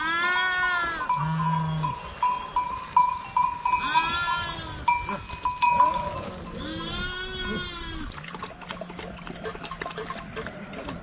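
A flock of sheep and goats bleating: several calls, three of them long and wavering, spread through the stretch, with a small bell ringing steadily in the first half.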